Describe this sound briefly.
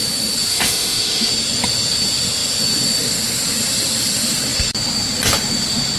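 Insects trilling steadily.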